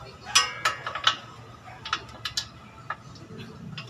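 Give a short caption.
Metal hand tools and small steel parts clinking and tapping as they are handled and set down on a concrete floor.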